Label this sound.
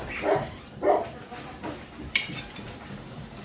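dog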